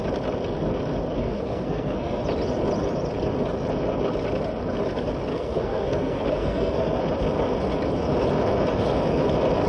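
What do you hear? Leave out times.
Motorcycle being ridden at a steady pace, its engine drone blended with wind and road noise, with no distinct changes.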